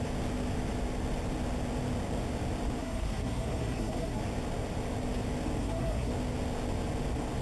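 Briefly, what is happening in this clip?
Italian regional passenger train heard from inside the coach while it runs: a steady low rumble with a faint hum.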